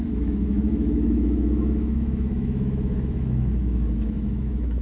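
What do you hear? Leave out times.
Roush Ford Mustang's engine and exhaust running at low speed as the car rolls slowly, heard from inside the cabin.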